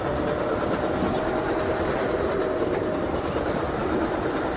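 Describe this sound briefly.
New York City subway train running at speed, heard on board: a steady rumble of wheels on rail under a whine that slowly rises and falls in pitch with speed.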